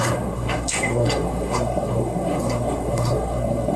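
A person quietly chewing a mouthful of soft boiled chicken, with a few faint mouth clicks, the sharpest about a second in.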